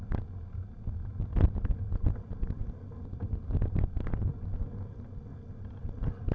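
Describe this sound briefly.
Mountain bike rattling over a rough dirt singletrack: irregular knocks and clatter from the bike and camera mount over bumps, on top of a steady low rumble.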